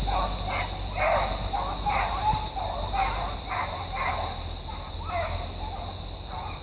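Beagles barking and yelping far off, a quick run of short, fairly high-pitched calls about one or two a second. A low rumble sits under them.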